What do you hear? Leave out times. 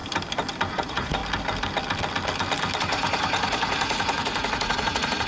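Märklin 4122/11 vertical live-steam toy engine running fast: a rapid, even mechanical clatter with a steady steam hiss.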